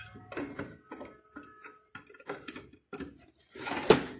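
Irregular clicks, taps and light rattles of circuit boards with aluminium heatsinks being handled in a metal card cage, with a louder, longer handling noise about four seconds in.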